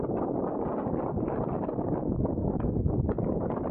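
Wind blowing across the microphone, a steady rushing noise with constant fluttering.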